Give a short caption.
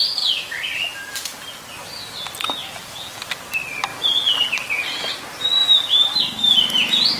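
A songbird singing.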